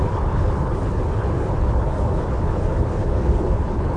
at My Garden Pond, Malvern, Worcestershire, UK - Pond
I have no idea what species the frogs or toads are. They arrive every year at this time and call for much of the day and night while remaining completely invisible. There is one call by a donkey from a farm about a mile away and a few distant owls from the wooded eastern side of the Malvern Hills. Thankfully it was a calm night with just a few gusts and hardly any cars. A wind chime is heard very faintly from somewhere in the street. I enjoy the distant jet planes.